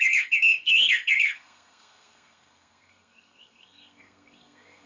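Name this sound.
thrush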